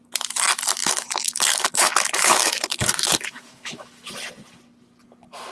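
Foil wrapper of a trading-card pack being torn open and crinkled, a dense crackling run of about three seconds followed by a few faint rustles.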